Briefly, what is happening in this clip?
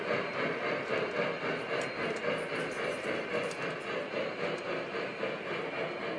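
Lionel Vision Line Big Boy O scale model steam locomotive and its passenger cars running past on three-rail track.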